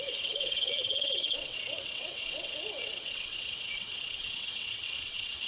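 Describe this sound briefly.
Night insects chirping.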